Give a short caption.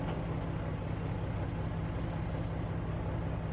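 Tractor engine running under load as its grain cart auger unloads corn into a semi trailer, a steady deep hum with grain rushing.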